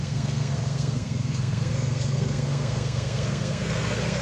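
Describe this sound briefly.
An engine running steadily with a low hum, under a constant hiss.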